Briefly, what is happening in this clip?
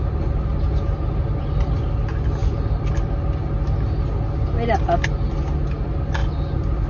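Minivan engine idling steadily, heard from inside the cabin.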